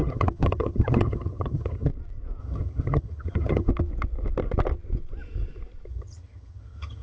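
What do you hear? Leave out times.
Rapid knocks and clatter, like gear and the camera being handled on a boat deck, over a low rumble, with indistinct voices.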